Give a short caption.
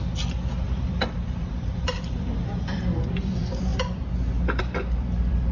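Close-up eating sounds of pork back-bone being gnawed by hand: scattered sharp clicks and smacks at irregular intervals over a steady low hum.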